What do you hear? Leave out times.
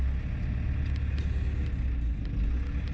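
Deutz DX 4.70 tractor's air-cooled four-cylinder diesel heard from inside the cab.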